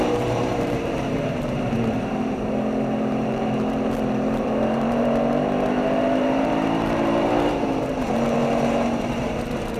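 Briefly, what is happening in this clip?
V8 sports car engine driven hard, heard from inside the cabin: its pitch climbs under acceleration and drops again through shifts and braking several times over.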